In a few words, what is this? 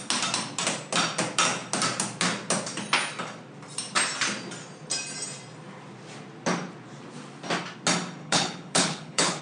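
hammer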